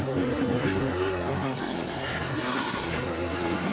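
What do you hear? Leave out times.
Race car engines going past at speed, their pitch falling as they pass.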